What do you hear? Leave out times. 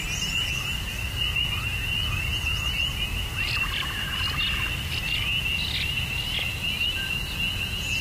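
Night ambience of crickets trilling steadily.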